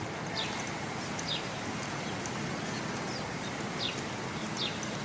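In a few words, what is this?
bird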